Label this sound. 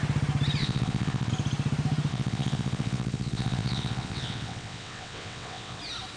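vehicle engine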